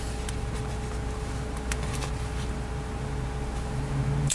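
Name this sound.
miniature pistol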